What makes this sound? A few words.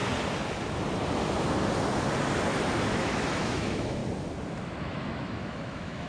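ocean waves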